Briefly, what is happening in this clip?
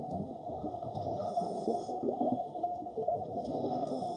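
Underwater sound from a scuba dive: constant low water noise.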